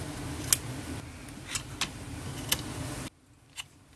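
Sharp metallic clicks, about a second apart, as an AR-15 is broken down by hand and its upper and lower receivers come apart, over a steady low hum that cuts off abruptly near the end.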